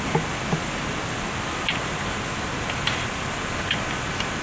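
About half a dozen faint, sharp clicks and taps at irregular intervals as fingers handle thin wires and a small LED, over quiet room hiss.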